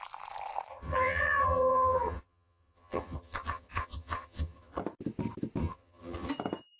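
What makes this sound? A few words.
cat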